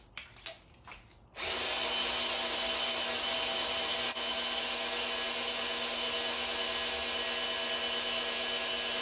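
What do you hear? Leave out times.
Cordless drill spinning an oil-pump priming tool in a freshly built V8, pumping break-in oil up to the lifters and rockers.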